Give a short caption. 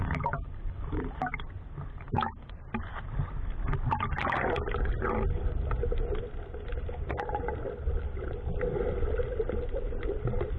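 Sea water sloshing and bubbling around a camera at the surface and underwater.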